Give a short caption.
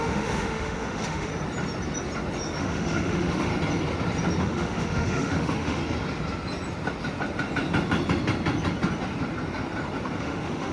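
Train passing close by on the tracks.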